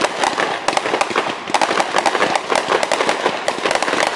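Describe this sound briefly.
Aerial fireworks display.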